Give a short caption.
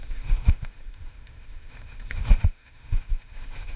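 Trek Slash full-suspension mountain bike descending a dirt forest trail at speed: tyres rumbling continuously over the ground, with frequent sharp knocks and rattles as the bike hits bumps and roots.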